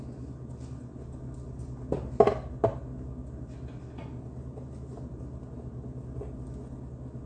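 Dishes clattering: a plate knocks against a bowl twice in quick succession about two and a half seconds in. Light rustling of rolled oats follows as a patty is pressed into them, over a steady low hum.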